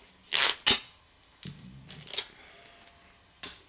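Cardboard shipping box being torn open and handled: a short rip and a sharp snap within the first second, then a few faint rustles and a light tap.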